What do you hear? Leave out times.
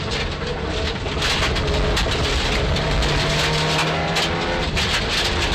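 Mitsubishi Lancer Evolution IX rally car heard from inside the cabin at full stage pace: the turbocharged four-cylinder engine revs hard, its note climbing and falling with the throttle and gear changes, over loud road and tyre noise.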